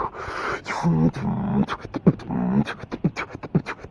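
Solo beatboxing: fast mouth percussion of sharp clicks and hissing snare-like sounds, woven with short hummed, pitched vocal tones that bend up and down.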